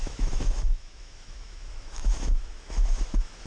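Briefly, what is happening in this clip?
Uneven low thumping rumble on a snowboarder's action-camera microphone, from wind buffeting and the board shifting in the snow, with scattered crunchy scrapes.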